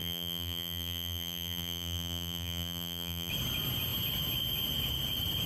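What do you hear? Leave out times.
A steady insect chorus: continuous high-pitched trilling at several pitches at once, unbroken throughout, over a low rumble.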